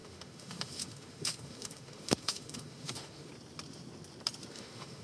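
Modified Ford Econoline E-350 van wading through a fast glacial river: water splashes and sloshes against the body over a low rumble, with scattered sharp clicks and rattles and one loud knock about two seconds in. Heard re-recorded through a TV's speaker.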